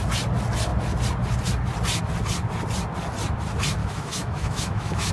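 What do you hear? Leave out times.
Hand saw cutting through the trunk of a fallen orchid tree, in quick, even back-and-forth strokes that rasp through the wood.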